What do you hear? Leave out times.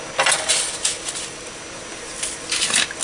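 Garlic scraped on a small flat metal hand grater, with scattered scrapes and clinks of the grater against the tray.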